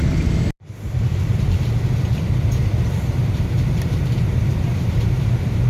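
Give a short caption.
Steady low rumble of jet airliner engines and airflow, heard from inside the passenger cabin.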